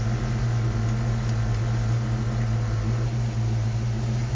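Chevrolet ZZ4 aluminum-head small-block V8 idling steadily, a low even drone.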